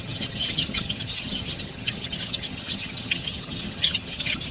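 Kitchen tap running into a stainless steel sink while hands rinse something under the stream, a steady splashing hiss with small irregular splashes.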